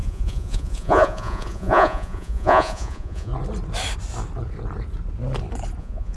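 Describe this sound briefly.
A gagged young woman's muffled cries through duct tape.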